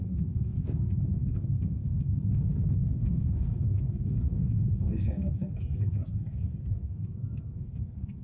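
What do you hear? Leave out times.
Car interior during a drive.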